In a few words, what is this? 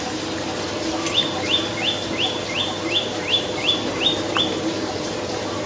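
bird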